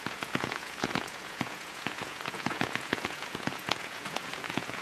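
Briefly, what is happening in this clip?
Heavy rain falling steadily, with many sharp separate drop hits over the hiss.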